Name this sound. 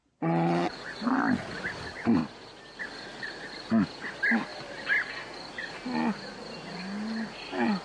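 animals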